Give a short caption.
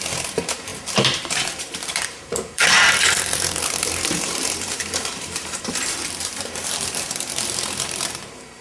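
Slatted window blinds rattling and clattering as a cat paws and scrambles at them, in a string of irregular clicks and scrapes.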